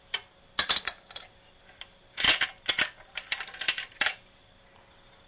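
Broken connecting-rod and counterbalance-shaft fragments of a Briggs & Stratton vertical-shaft engine clinking and rattling in the crankcase as they are picked out by hand. They are the debris of a thrown con rod. A string of sharp metallic clicks and clanks runs for about four seconds, loudest about halfway, then stops.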